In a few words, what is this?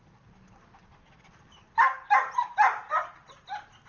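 dog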